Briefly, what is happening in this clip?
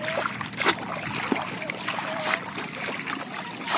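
Shallow water splashing and sloshing as a bamboo polo trap is pushed down into ankle-deep flood water again and again while wading.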